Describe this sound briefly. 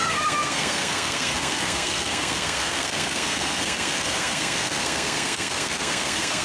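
Heavy rain falling steadily on gravel and puddled concrete, a continuous hiss.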